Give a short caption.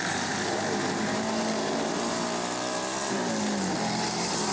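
Several flat track racing motorcycles running hard together, their engine notes rising and falling as the riders roll off and get back on the throttle through the turns.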